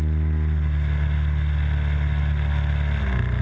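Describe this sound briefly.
Engine and propeller of a radio-control model Bücker Jungmann biplane, heard from on board in flight and running loud and steady.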